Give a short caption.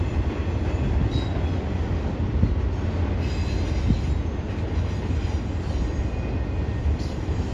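Union Pacific freight train rolling past, a steady rumble of wheels on rail with faint, high-pitched wheel squeals.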